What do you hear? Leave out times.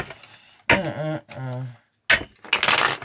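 A deck of tarot cards being shuffled by hand: a few sharp card clicks.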